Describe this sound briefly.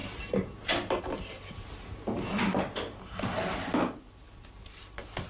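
Objects being handled on a wooden desk: scattered clicks, light knocks and rustles at irregular intervals.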